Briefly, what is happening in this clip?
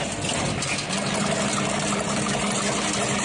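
Automatic chain link fence weaving machine running with a steady motor hum.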